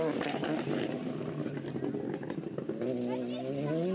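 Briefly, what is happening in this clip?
Volkswagen Polo GTI R5 rally car's turbocharged four-cylinder engine at racing speed.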